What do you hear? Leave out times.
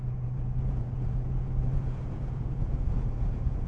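Honda Valkyrie's flat-six engine pulling steadily as the motorcycle accelerates, its note rising slowly and getting louder, with wind rushing over the microphone as speed builds.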